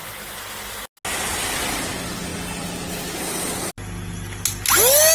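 Cordless handheld vacuum cleaner switched on with a click about four and a half seconds in: its motor spins up in a fast rising whine and then runs at a steady high pitch. Before that, a steady rushing noise.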